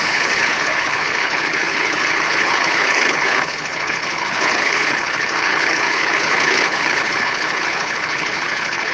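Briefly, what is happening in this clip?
MAN TGA 480 timber truck's diesel engine running steadily while its hydraulic loader crane works, lifting a large log.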